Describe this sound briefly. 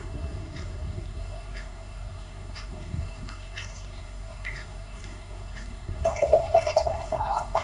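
Beer being poured from a can into a glass.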